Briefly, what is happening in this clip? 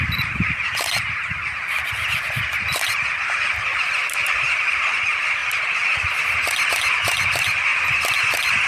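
A huge flock of rooks cawing together in a dense, continuous chorus that grows louder as the birds pour overhead. Scattered sharp clicks from a DSLR camera shutter cut through it.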